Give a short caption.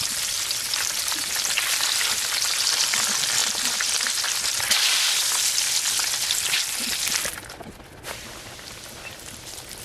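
Battered chicken breast shallow-frying in hot oil in a pan: a steady, crackling sizzle.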